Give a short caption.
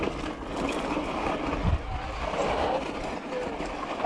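Yeti SB6 mountain bike ridden down a rocky trail.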